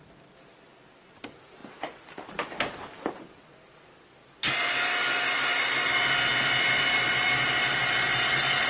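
Electric linear actuators of a homemade tilting desk start suddenly about halfway through and run with a steady motor whine as the desktop tilts. A few light knocks come just before.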